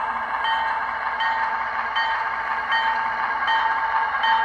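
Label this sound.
model train bell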